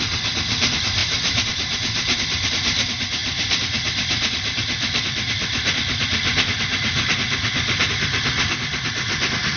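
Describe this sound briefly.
LNER A3 Pacific 60103 Flying Scotsman, a three-cylinder steam locomotive, passing with its train, its exhaust beating in a fast rhythm.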